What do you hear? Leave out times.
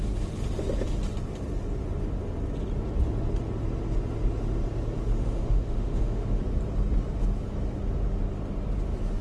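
Car engine and tyre noise heard from inside the cabin.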